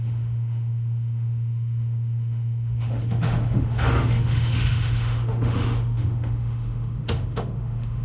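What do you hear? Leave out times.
Hydraulic elevator's sliding cab doors opening at the ground floor.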